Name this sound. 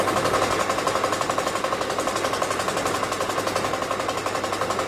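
film projector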